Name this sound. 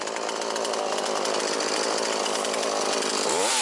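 chainsaw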